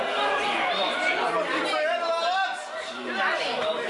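Several people talking and calling out over one another, the words indistinct: the voices of spectators and players around a football pitch.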